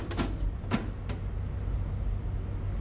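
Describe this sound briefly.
Aluminium folding table being folded shut into its carrying-case form.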